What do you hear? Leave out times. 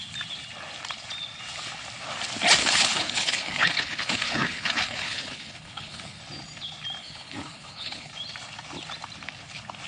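A herd of wild boar feeding.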